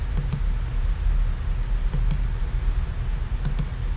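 Computer mouse button clicking three times, each click a quick press-and-release pair, over a steady low hum.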